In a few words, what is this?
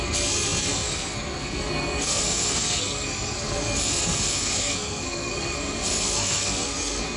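machinery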